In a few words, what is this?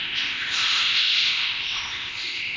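budgie chick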